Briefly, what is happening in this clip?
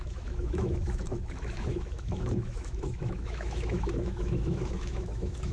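Kayak paddle strokes splashing and dripping into the water, with a low rumble of wind on the microphone.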